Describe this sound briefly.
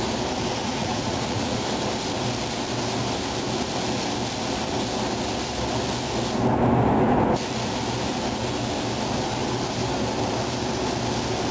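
Steady rushing hiss of compressed air through a gravity-feed automotive spray gun as paint is sprayed onto a car body, over the constant air noise of the paint booth.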